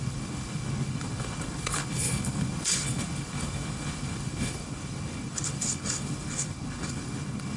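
Felt-tip marker stroking on paper: short, faint, scratchy strokes that begin about five seconds in. A single sharp click about two and a half seconds in, over a steady low hum.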